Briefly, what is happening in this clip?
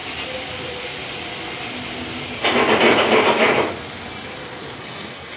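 Chicken steak sizzling steadily in a hot grill pan.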